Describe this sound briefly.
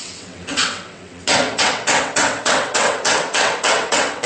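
Sheet-steel fender panel being worked with a hammer and dolly.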